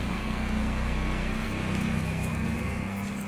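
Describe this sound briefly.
Steady low mechanical hum and rumble, with faint crackles from black electrical tape being wound around a wire joint.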